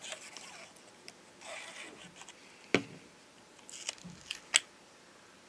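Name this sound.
heat gun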